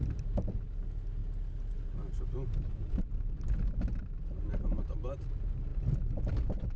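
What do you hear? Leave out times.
Road rumble inside a car's cabin as it drives slowly over an uneven street, with a few dull knocks from the rear: a knock the mechanic judges to be rubber hitting rubber, not metal.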